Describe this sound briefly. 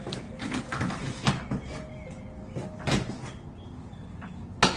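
Utility knife cutting through the packing tape and cardboard of a shipping box, heard as a series of irregular scrapes and rasps with handling of the box.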